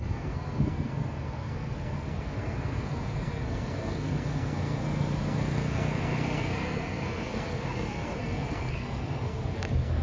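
Road noise inside a moving car's cabin: a steady low rumble of tyres and engine while the car drives along a highway.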